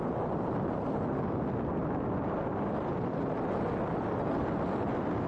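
Steady wind rush on the microphone of a moving motorcycle on a dirt trail, with the motorcycle's engine running underneath.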